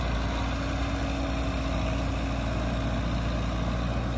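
Tractor diesel engine running at a steady speed, loud and even, with no revving.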